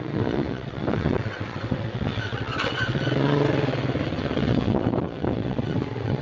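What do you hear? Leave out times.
Motorcycle engine running steadily.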